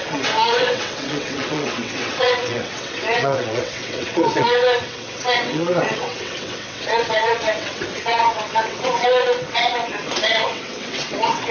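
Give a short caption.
Clinks and knocks of containers and glassware at a bench sink, with water splashing, while liquid chemicals are measured out in a graduated cylinder. Voices talk throughout underneath.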